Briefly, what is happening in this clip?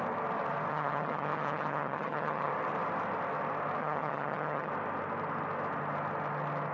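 Large frame-hung gong played continuously, giving a loud, steady wash of many overlapping ringing tones with no separate strikes standing out.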